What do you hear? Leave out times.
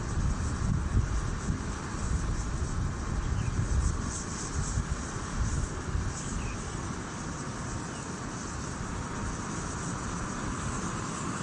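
Wren 44i model gas turbine spooling up in a T-REX 700 RC helicopter.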